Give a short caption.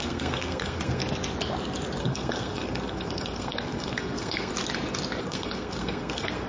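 Mini whoodle dog chewing and smacking its lips on a sticky mouthful of peanut butter: a long run of small wet clicks and smacks.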